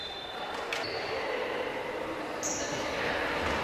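Indoor basketball game noise in an echoing sports hall: a steady murmur of voices, a sharp knock about a second in, and short high sneaker squeaks on the hardwood court about three seconds in and near the end.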